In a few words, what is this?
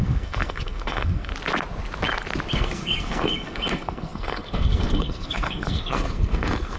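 footsteps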